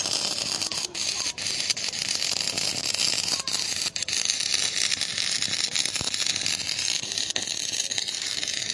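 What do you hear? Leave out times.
Stick (shielded metal arc) welding arc burning on steel.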